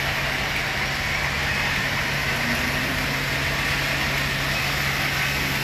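Steady running noise of a garden-scale model train on its layout, a continuous whir with a constant low hum underneath.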